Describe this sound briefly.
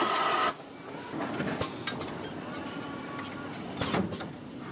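Factory machinery on a condenser core assembly line running, with frequent metallic clicks and clanks and several bursts of hiss.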